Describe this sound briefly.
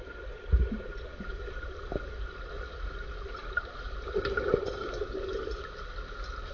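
Swimming-pool water heard underwater: muffled gurgling and sloshing with a steady high hum.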